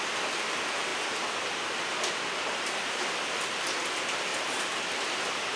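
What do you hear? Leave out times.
A steady, even hiss with a few faint soft ticks, no pitch and no rhythm.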